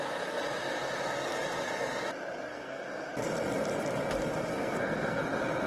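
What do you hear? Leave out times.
Gas camp stove burner running steadily under a cast-iron pan of frying pancakes.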